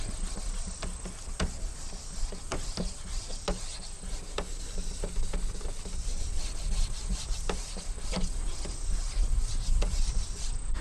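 A hand-held sanding pad is scrubbed back and forth against a wet, oxidized plastic headlight lens in wet sanding, in short rubbing strokes about once a second. A steady low rumble runs underneath.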